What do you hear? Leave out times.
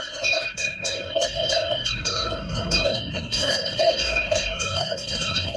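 Many cowbells worn by a herd of walking cattle, clanging and jangling together without a break, their ringing tones overlapping.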